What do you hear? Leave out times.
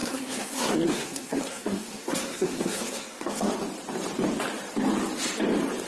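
Footsteps climbing stone stairs in a narrow stairwell.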